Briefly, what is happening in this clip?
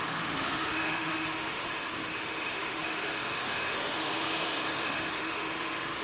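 1975 Hoover PowerDrive U6033 upright vacuum cleaner running steadily over carpet, a constant motor hum and whine with a slight rise and fall in level as it is pushed to and fro.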